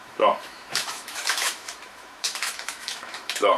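Crinkling and rustling of packaging in a few short, irregular bursts as a wrapped snack bar is picked up and handled.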